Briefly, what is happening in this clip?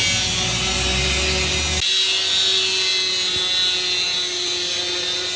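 Electric angle grinder running against the rusted steel of a car's lower door sill, grinding the rust off: a steady motor whine over a gritty rasp.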